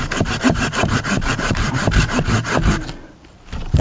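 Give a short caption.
Footsteps and rustling on a forest floor of pine needles and twigs.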